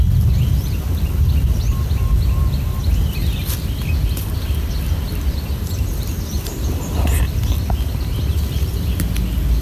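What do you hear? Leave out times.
Outdoor ambience.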